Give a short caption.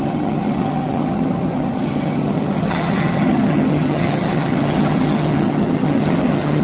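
Madrid Metro 7000-series train (unit 7055) running into the station.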